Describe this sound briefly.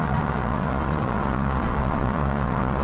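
Crayola coloured pencil scratching steadily across paper as a plum swatch is coloured in.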